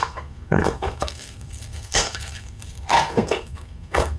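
Small cardboard trading-card box and cards being handled on a wooden butcher-block table: a handful of separate short scrapes and taps, the loudest about two and three seconds in.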